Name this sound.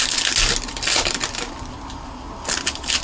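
card pack wrapper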